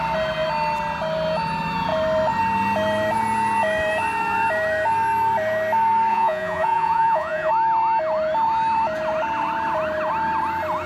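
Several fire truck sirens sounding together: a hi-lo siren alternating between two pitches about once a second, a fast yelp joining in around the middle, and a slow falling wail near the start.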